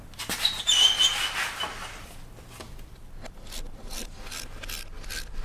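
A steel radiator guard splash tray scrapes against the underbody with a brief squeal as it is pushed into place. From about halfway, a socket ratchet clicks in repeated strokes as its bolts are wound in.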